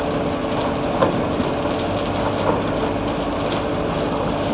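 MAN CLA 25.280 transit mixer running with its diesel engine on and its mixer drum turning: a steady mechanical rumble with a rain-like rushing, and a short sharp sound just over a second in.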